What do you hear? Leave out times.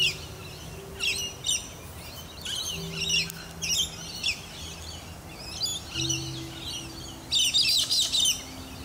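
Birds chirping.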